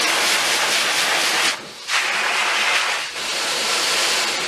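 Pet dryer (dog grooming blower) running on high power: a loud, steady rush of air from its hose, with the noise of the air itself louder than the motor. The rush drops out briefly about a second in and eases off near the end.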